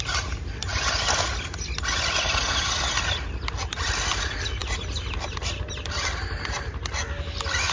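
Battery-powered remote-control stunt car's small electric motors and plastic gears whirring as it drives up a grassy embankment through dry straw, the sound rising and falling with the throttle.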